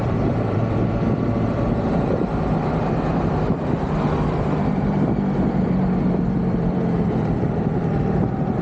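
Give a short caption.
Honda scooter engine running under way, its note rising and falling with speed, over a steady rushing noise of wind and road.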